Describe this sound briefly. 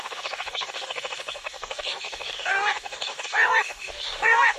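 Common quail calling.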